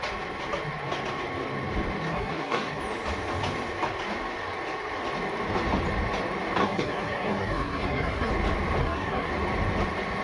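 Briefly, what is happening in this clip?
Passenger train rolling slowly along the track, heard from the open window of its own carriage: a steady running noise with scattered clicks of wheels over rail joints and a thin steady high tone.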